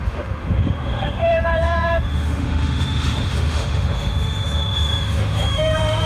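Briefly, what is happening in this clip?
Electric ducted-fan whine of a Freewing F-18 radio-controlled model jet in flight, a high steady tone that drifts slowly up and down in pitch as it passes, over wind rumbling on the microphone.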